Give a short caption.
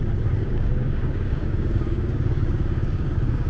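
Street ambience: motorbikes passing now and then, with people talking in the background.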